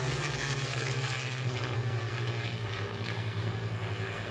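A Supermarine Spitfire and a Hawker Hurricane flying past together, their V12 piston engines droning steadily, the pitch sinking slowly as they pass.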